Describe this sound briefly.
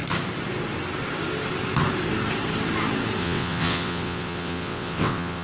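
Volleyball being hit back and forth in a rally.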